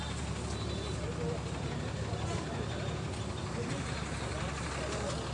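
A large vehicle's engine running steadily as a continuous low rumble, with the murmur of a crowd's voices over it.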